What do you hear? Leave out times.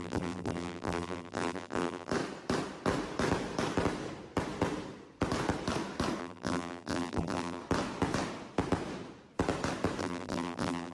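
2-inch shell firework cakes (49-shot) firing in rapid succession.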